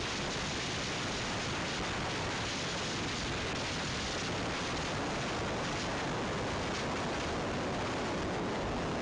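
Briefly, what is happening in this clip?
Loud wind rushing over the microphone at a moving train's window, mixed with the train's running noise.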